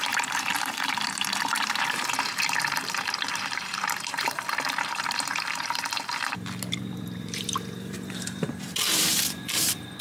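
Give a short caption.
Water running.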